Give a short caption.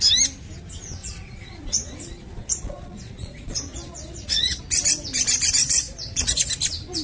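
Olive-backed sunbird singing: sharp, high chirps and quick trilled runs that come in bursts separated by short pauses.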